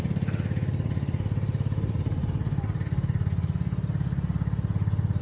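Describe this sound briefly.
Small engine of a motorized outrigger boat running steadily under way, a constant low drone.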